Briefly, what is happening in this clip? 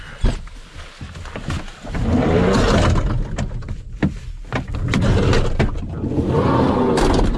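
A minivan's door being worked open: sharp clicks and knocks from the latch and handle, with louder stretches of rumbling and rustling as the door and the people inside move.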